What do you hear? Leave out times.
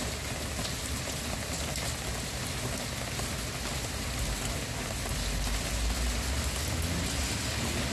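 Steady rain falling on surfaces, a constant hiss with scattered drop ticks.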